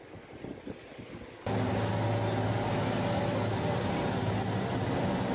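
Boat engine running with a steady low hum, starting abruptly about one and a half seconds in; before it, faint wind and surf.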